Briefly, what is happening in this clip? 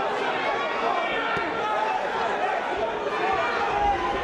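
Spectators shouting and yelling from around a fight cage, many voices overlapping at a steady, loud level, with a few dull thuds.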